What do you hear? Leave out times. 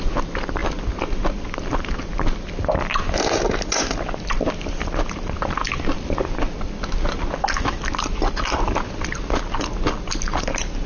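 Close-miked biting and chewing of whole raw shrimp.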